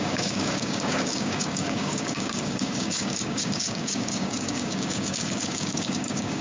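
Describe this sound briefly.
Seasoning sachet crinkling as its powder is shaken out onto cup noodles.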